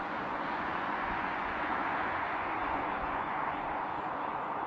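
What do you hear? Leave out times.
Genesis G70 Shooting Brake's 2.0-litre turbo-petrol four-cylinder engine accelerating hard.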